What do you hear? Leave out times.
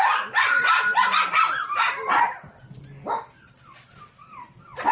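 Shih Tzu puppy feeding with its head in a stainless steel bowl.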